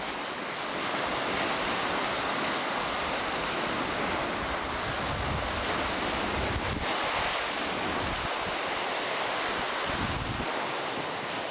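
Small waves breaking and washing over a shore, with a steady hiss of foam. Wind buffets the microphone, heaviest in the middle stretch.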